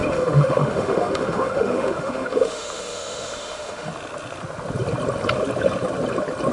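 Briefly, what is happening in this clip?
Scuba diver breathing through a regulator underwater.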